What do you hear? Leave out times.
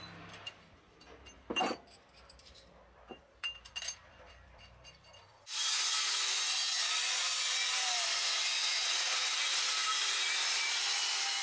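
Light clicks and taps of steel parts being handled.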